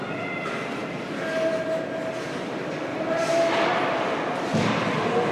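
Ice arena game noise: a steady din of spectators calling out over the sound of skates and sticks on the ice. It swells about halfway through, and a sharp thud comes near the end.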